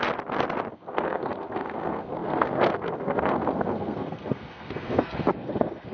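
Wind buffeting a handheld camera's microphone outdoors, a loud rumbling rush that surges unevenly in gusts.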